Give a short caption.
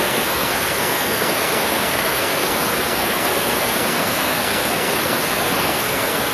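Heavy rain falling steadily, an even hiss with no breaks or thunderclaps.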